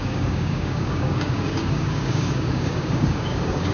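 Steady low rumble of an Airbus A320's cabin air system in the emptied cabin, with a few faint clicks.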